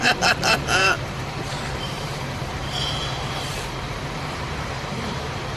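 Steady low rumble of a vehicle engine idling on the street. A man gives a short laugh of four quick bursts about a second long near the start.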